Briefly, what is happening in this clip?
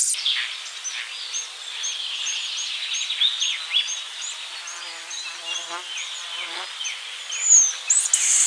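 Eurasian hoopoe nestlings calling from the nest hole: many short, thin, high chirps.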